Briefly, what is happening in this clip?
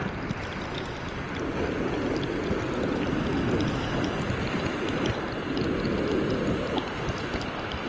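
Ocean surf breaking against shoreline rocks and washing across a concrete walkway, with spray and wind buffeting the microphone.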